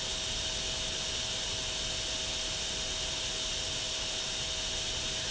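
Steady low-level hiss with a thin, unchanging whine through it: the background noise of the recording, with no other sound.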